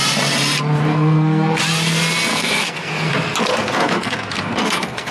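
Ryobi cordless drill/driver running in two bursts of about a second each, backing screws out of a microwave oven's sheet-metal housing. It is followed near the end by a quick run of clicks and knocks as loosened metal parts are pulled and handled.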